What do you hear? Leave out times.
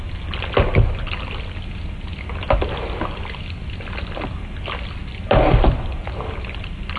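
A fork stirring wet instant ramen noodles in a bowl.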